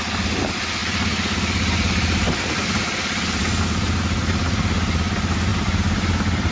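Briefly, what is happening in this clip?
Auto-rickshaw engine running steadily under way, heard from inside the open passenger cabin, over a constant hiss of heavy rain and wet road spray.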